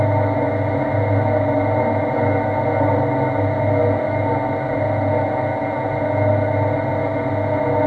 Quai Saint-Pierre, Toulouse, France - hydroelectric power station
The EDF Bazacle Complex, hydroelectric power station
Vibration Pickup C411 PP AKG on the turbine
Zoom H4n
France métropolitaine, France, 29 May 2021, 13:00